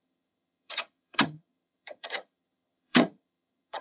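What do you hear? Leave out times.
Slabs of small magnetic balls clicking and snapping together as they are pressed onto a larger magnetic-ball model. There are about eighteen sharp clicks at irregular intervals.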